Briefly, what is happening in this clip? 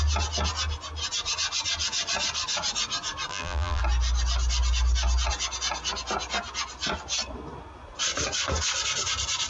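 Fine-grit sandpaper rubbed by hand over dried wall spackle on a foam model-airplane wing, a rasping hiss in several spells of back-and-forth strokes with brief pauses, smoothing the filler over a repair.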